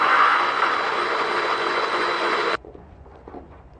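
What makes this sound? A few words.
power drill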